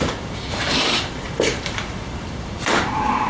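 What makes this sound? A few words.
turf shaker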